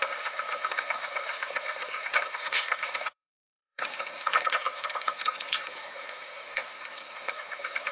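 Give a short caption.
Ratchet wrench clicking in fast runs as the thermostat housing bolts are tightened down, with a few louder metallic knocks.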